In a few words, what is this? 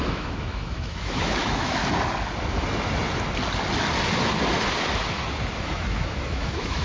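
ocean waves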